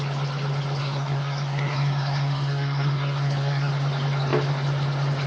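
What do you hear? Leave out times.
Whirlpool fully automatic top-load washing machine in its spin cycle, its drum spinning to wring out the clothes with a steady low motor hum.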